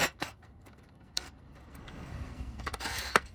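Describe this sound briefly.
Handling noise of pallet-wood boards and tools on a workbench: scattered clicks, knocks and scrapes.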